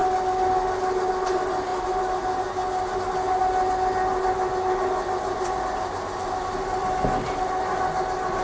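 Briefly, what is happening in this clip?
A steady hum: a constant drone with two steady tones over an even hiss.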